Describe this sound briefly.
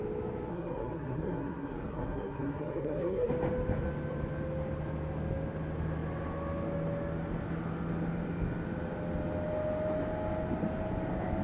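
Running sound of a JR 205 series 0 EMU heard from inside motor car MoHa 204-395. The train is accelerating: the DC traction motor and gear whine rise steadily in pitch and grow louder.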